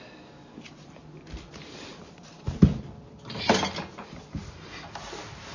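Clunks and knocks from a new microwave oven being handled, with some rustling: a sharp knock at the start, a heavy thump about two and a half seconds in that is the loudest, then lighter knocks.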